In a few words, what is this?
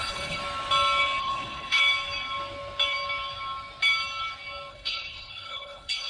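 locomotive bell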